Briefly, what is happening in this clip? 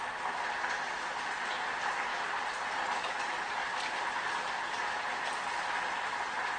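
Wet, sticky no-knead focaccia dough being stretched and folded by hand in a glass bowl, a dense wet crackling.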